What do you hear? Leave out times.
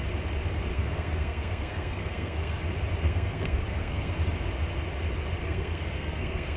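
Steady low rumble of a car's engine and tyres heard from inside the cabin, driving slowly over snow-covered road.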